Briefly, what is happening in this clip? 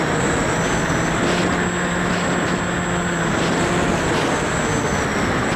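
Wind rushing over the microphone of a camera mounted on an AXN RC plane in turbulent air. Under it is the whine of the plane's electric motor and propeller.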